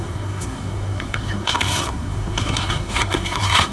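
Light clicks and rustles of a glass nail polish bottle being handled and set down on a stamping mat, in a few quick clusters over a faint steady hum.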